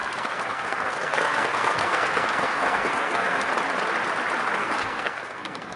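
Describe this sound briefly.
Audience applauding.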